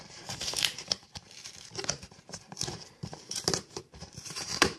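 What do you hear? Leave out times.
Cardboard Priority Mail flat rate box being torn open by hand: the taped flap and cardboard rip and crackle in irregular bursts.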